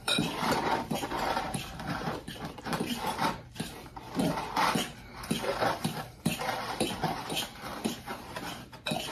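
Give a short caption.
A fork stirring chunky tuna salad in a bowl, working in a spoon of mustard. It makes irregular scrapes and soft clinks against the bowl that keep going without a break.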